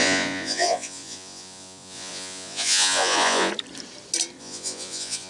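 Kettle dipped into lake water and filling: two bursts of gurgling and splashing, one at the start and one about three seconds in, with a few light clicks after.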